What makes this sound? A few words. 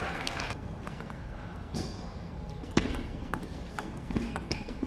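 table tennis ball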